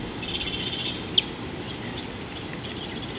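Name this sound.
bird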